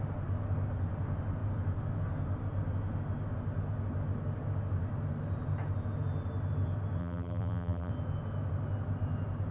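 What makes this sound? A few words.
washing machine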